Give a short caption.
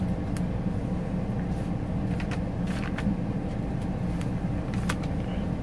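Paper pages, tags and pocket inserts of a handmade junk journal rustling and flicking as they are handled and turned, in brief scattered scrapes over a steady low hum.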